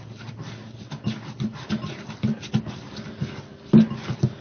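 Hands squeezing and kneading grated boiled potato mixed with green chillies and coriander in a glass bowl: soft, rhythmic squishes about three a second, with one louder squish about four seconds in.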